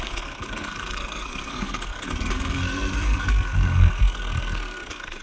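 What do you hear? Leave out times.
An off-road vehicle's engine riding a dirt track, revving up and easing off again and again, over a low rumble. Three sharp knocks cut through.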